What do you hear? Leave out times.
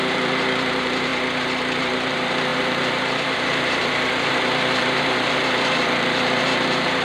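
Small single-cylinder petrol engine running at a steady speed, driving a mini rice huller by V-belt; engine and milling machine make one steady drone.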